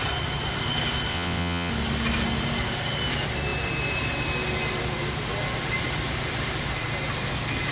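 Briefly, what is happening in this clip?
Norfolk & Western 611, a J-class 4-8-4 steam locomotive.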